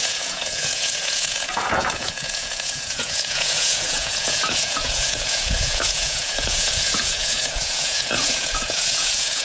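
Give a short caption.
Chopped onions sizzling loudly as they fry in hot oil in an aluminium pot over a wood fire, with an occasional knock against the pot.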